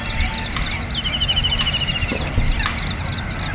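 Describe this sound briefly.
Small birds chirping and trilling, with a repeated trill.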